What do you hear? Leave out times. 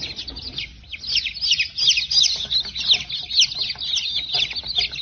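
Silkie chicks peeping together, a dense chorus of high chirps.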